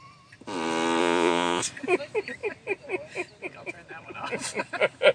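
Tesla Emissions Testing Mode 'Ludicrous Fart' prank sound played through the car's cabin speakers, set off by the turn signal: one buzzy fart about a second long that drops in pitch and then holds.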